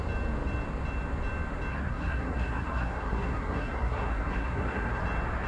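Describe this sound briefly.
Railroad crossing warning bells ringing over a steady low rumble of a train.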